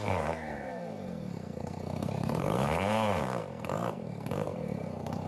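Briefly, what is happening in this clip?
Two-stroke chainsaw at full throttle.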